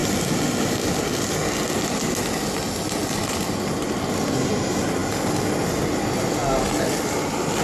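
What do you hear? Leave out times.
Handheld butane blowtorch burning steadily as its flame sears mackerel.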